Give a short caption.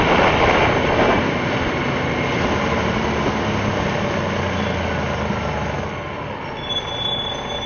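Inside an MCI D4000 coach, its Detroit Diesel Series 60 inline-six diesel runs under load through an Allison automatic, the sound swelling and easing several times.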